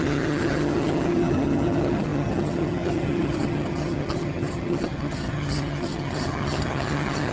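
Steady street and traffic noise with a held hum that stops about five seconds in. Light clicks come in the second half as the plastic oil filter housing cap is turned down by hand onto its housing.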